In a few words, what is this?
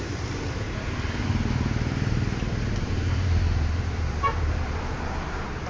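sewing machine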